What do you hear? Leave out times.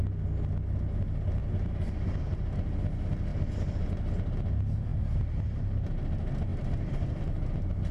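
Inside a 1999 Isuzu Cubic KC-LV380N diesel city bus under way: a steady low engine rumble with road noise and small knocks and rattles.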